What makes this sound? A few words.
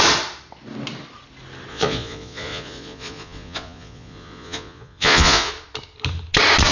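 nail gun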